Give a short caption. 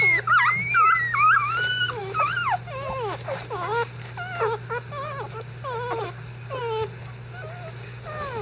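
Five-day-old Icelandic Sheepdog puppies whimpering and squeaking.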